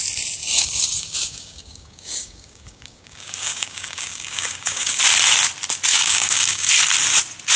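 Footsteps crunching through dry leaf litter, faint at first, then louder and closer together from about four and a half seconds in.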